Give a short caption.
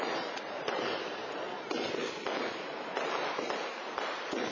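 Aerial fireworks bursting in quick succession: a continuous barrage of overlapping bangs and crackles with no break.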